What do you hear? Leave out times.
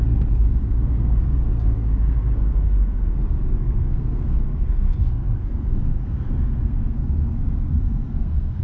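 Car driving along a road, heard from inside the cabin: a steady low rumble of tyres and engine.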